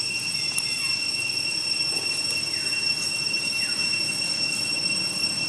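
Outdoor ambience dominated by a steady, high-pitched insect drone, with a low rumble underneath and a couple of faint short falling chirps in the middle.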